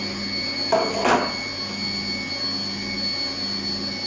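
Electric stand mixer running steadily on a low speed, beating cake batter. About a second in come two sharp knocks, a metal cake tin set down on a wooden worktop.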